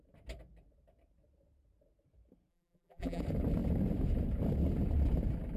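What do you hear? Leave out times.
Jodel D112's engine being hand-propped.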